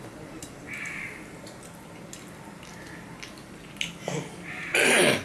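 Fingers mixing rice on a steel plate with light clicks, and a faint crow caw about half a second in. About four and a half seconds in comes a short, loud, harsh animal call that falls in pitch.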